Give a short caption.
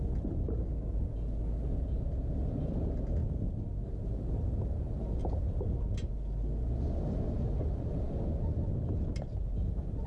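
Four-wheel-drive vehicle's engine running with a steady low rumble as it crawls over a rocky track.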